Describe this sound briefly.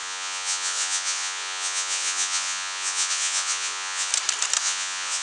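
Model trains rolling along plastic elevated track: a rapid, steady clicking of the wheels over the rail joints over a light rolling hiss, as the 14-series coach models pass.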